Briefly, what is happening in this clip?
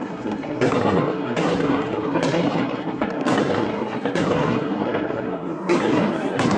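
Aerial fireworks bursting overhead in quick succession.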